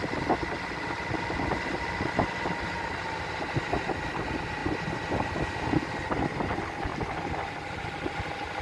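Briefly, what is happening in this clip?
A boat's engine running under way.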